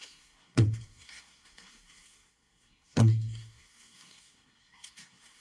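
A long-handled hand tool scraping and dragging through loose soil and sod clumps, with two heavy thuds, one about half a second in and one near three seconds in.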